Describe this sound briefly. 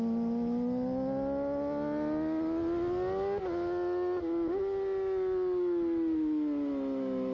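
2008 Yamaha R6's inline-four engine through an Akrapovic full race exhaust, heard from on the bike while riding hard through corners. The revs climb and fall again and again.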